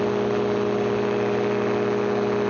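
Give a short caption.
Gyroplane engine and propeller running at steady power, one constant droning note over a wide rushing noise.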